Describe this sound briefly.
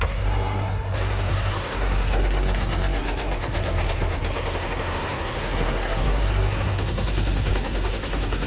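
Rifle gunfire: single shots in quick succession.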